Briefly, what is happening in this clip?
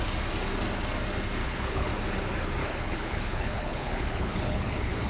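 Concrete mixer trucks' diesel engines and machinery running together: a steady, dense mechanical noise that stays level throughout.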